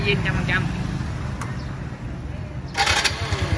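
Honda Wave 100's single-cylinder four-stroke engine idling steadily on an aftermarket Takegawa CDI and ignition coil, with a brief louder burst of noise about two and a half seconds in.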